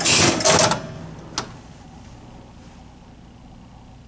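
1965 Gottlieb Bank-a-Ball electromechanical pinball machine powering up. It gives a burst of relay and coil clatter lasting about a second as it resets its dropped target balls, then one more sharp click about one and a half seconds in.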